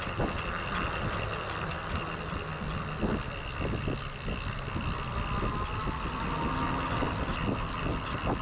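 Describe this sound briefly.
Traffic and road noise heard from a moving e-bike: a steady low rumble with cars passing and scattered knocks and rattles from the ride.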